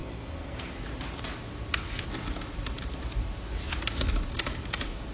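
Typing on a computer keyboard: faint key clicks in irregular runs, busiest in the middle and again near two-thirds through.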